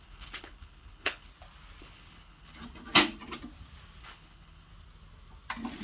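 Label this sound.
CD player tray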